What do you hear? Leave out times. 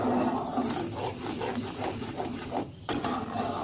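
Metal slotted spatula stirring and scraping around an aluminium pan of simmering jaggery syrup, an irregular rasping rhythm.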